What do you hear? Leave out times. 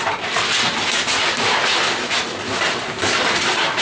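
Rustling and crinkling of a light tent's silver reflective fabric and white backdrop as they are handled and smoothed into the frame.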